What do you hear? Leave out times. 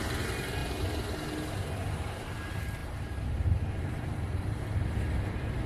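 City street noise in a snowstorm: a steady low rumble of passing traffic mixed with wind buffeting the microphone.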